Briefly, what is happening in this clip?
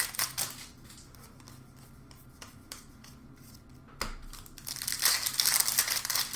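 Crinkling and tearing of a foil trading-card pack wrapper being opened and handled, in two spells.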